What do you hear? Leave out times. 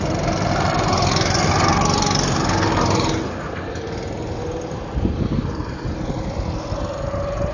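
Go-kart engines revving as karts pull away from the pit area, the pitch rising and falling.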